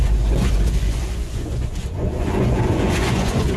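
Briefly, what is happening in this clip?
Off-road vehicle's engine running at low speed with a deep, steady rumble.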